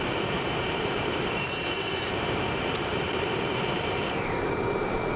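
Table saw ripping a strip of MDF: a steady cutting noise from the blade, which turns duller about four and a half seconds in.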